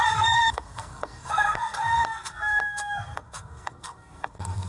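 A rooster crowing, its calls loudest at the start and again through the middle, over about a dozen sharp, irregular taps of a kitchen knife cutting young coconut meat on a wooden cutting board.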